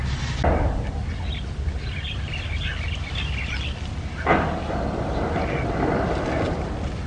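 Small birds chirping faintly over a steady rural background. About four and a half seconds in, leafy water spinach stems rustle as they are lifted out of a wicker basket.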